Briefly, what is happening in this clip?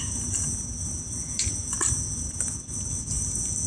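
Crickets chirping steadily in a thin, high pitch, with a few faint sharp clicks.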